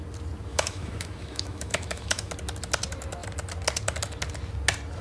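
Typing on a laptop keyboard: a quick run of key clicks starts about half a second in and stops about four and a half seconds in, with a sharper tap at each end. Under it runs a low steady hum.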